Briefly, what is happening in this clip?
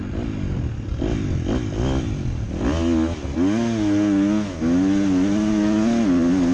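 KTM motocross bike's engine being ridden hard, its pitch repeatedly climbing and dropping as the throttle is opened and closed through the turns and gear changes.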